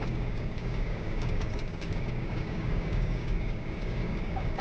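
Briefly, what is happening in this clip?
John Deere 410R self-propelled sprayer running steadily as it drives through the field: a constant low engine rumble with many small ticks and rattles.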